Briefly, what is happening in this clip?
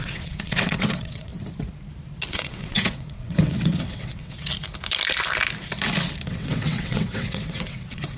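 Hands crushing a rose made of brittle curled shavings, which crack and crunch as they break into flakes. Separate sharp crackles come first.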